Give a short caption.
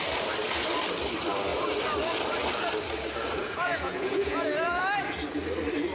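Outdoor race-course sound of a cross-country skier skating on snow: a steady hiss of skis and poles.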